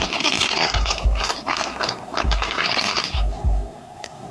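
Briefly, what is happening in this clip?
Plastic anti-static bag crinkling and crackling as it is worked open and the card is pulled out.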